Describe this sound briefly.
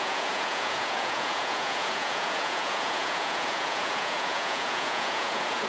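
A loud, steady hiss like heavy rain, switching on abruptly and holding an even level without any change.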